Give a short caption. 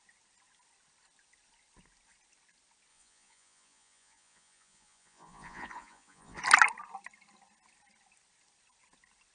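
Underwater sounds on a closed-circuit rebreather cave dive. Mostly quiet, broken by a few short bursts of water noise.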